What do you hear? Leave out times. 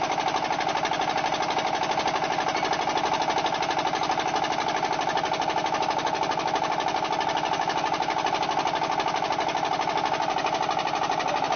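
Small engine running steadily at constant speed, a fast, even rattle with no breaks or changes.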